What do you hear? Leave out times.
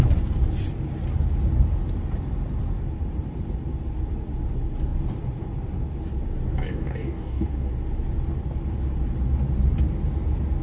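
Heavy truck driving, heard from inside the cab: a steady low drone of the diesel engine and road noise.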